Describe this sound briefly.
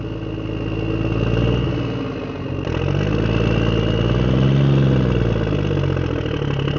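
Toy tractor engine sound revving up and down in long swells, with a high whine rising and falling along with it. It breaks off abruptly several times.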